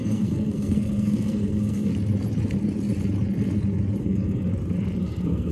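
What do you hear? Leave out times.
Bike rolling along concrete sidewalk and street.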